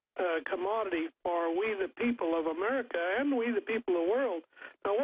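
Speech only: a man talking in a continuous stream with brief pauses, his voice thin and cut off at the top as over a telephone line.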